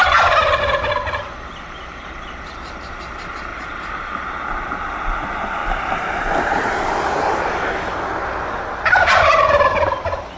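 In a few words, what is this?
camel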